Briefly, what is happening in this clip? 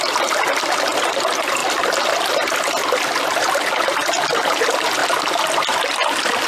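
Small creek running over stones, a steady rush of water.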